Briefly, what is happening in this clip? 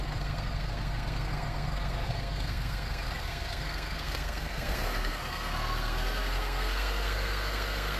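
A 2012 Kubota M9540 tractor's four-cylinder turbo diesel engine running, mostly at a steady idle.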